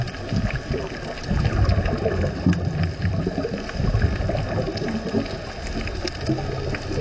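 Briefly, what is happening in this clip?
Underwater sound of scuba diving.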